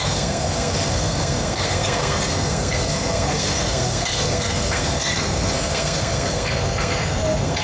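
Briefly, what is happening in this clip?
Food sizzling steadily on a teppanyaki griddle, with scattered sharp metal clinks, like spatulas striking the hot plate.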